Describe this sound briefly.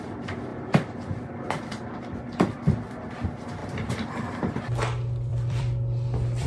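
A metal storage shelf clicking and knocking irregularly during arm warm-up exercises, over a steady hum.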